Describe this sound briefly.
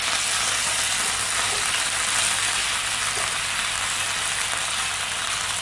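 Marinated chicken tikka skewers sizzling steadily in hot oil in a frying pan as a spoon spreads marinade over them, with a few light clicks.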